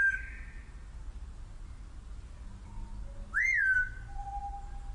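Male eclectus parrot giving two loud whistles about four seconds apart, each sweeping up and then sliding down, with a fainter, steady lower note after the second.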